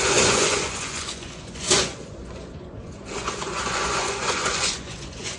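White paper stuffing crinkling and rustling as it is handled inside a leather crossbody bag, with two short sharp handling knocks, one about one and a half seconds in and one near the end.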